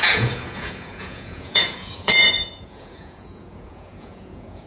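Metal parts of a small traditional popcorn machine clanking as they are handled: three metallic knocks in the first two and a half seconds, the last the loudest, ringing briefly.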